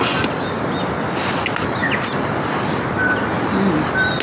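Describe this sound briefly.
Birds chirping.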